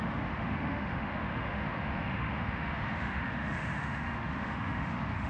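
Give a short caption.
Boeing 787-10 jet engines running at taxi power, heard at a distance as a steady rushing noise over a low rumble.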